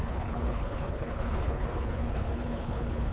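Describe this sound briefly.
Strong headwind buffeting the microphone of a moving e-bike, a steady low rumble, with a faint steady hum under it.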